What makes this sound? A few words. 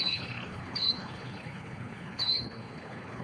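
bird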